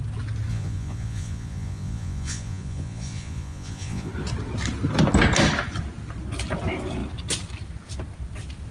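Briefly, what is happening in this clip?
Honda Civic hatchback's driver door being unlatched and pulled open.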